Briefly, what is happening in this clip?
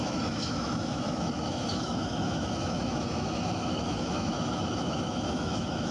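Propane gas torch burning with a steady loud rushing hiss as its flame heats steel rebar for bending.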